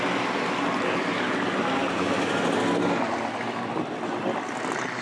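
Wind on the microphone over steady outdoor background noise, with a low hum of engines running somewhere in the pits.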